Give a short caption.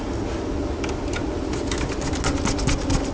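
Hand screwdriver driving small screws back into the metal chassis of a POS terminal.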